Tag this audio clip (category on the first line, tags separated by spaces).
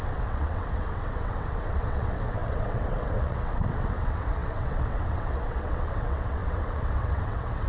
Soundscapes > Nature
raspberry-pi phenological-recording nature alice-holt-forest meadow soundscape field-recording natural-soundscape